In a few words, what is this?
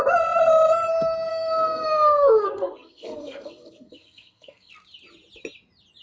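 pump drill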